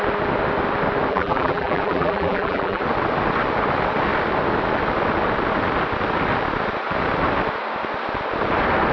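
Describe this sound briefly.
Propeller and motor of a radio-controlled model airplane in flight, heard from on board as a steady loud rush with wind buffeting the microphone and a faint steady tone underneath.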